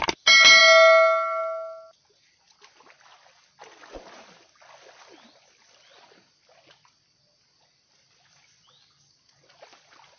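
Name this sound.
clang and water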